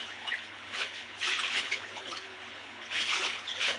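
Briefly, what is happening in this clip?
Black-salt water trickling through a strainer into a large steel drum of water while a steel ladle stirs it, with irregular splashes. The strainer keeps the salt's grit out of the pani puri water.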